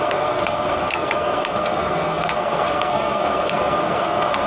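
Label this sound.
cookware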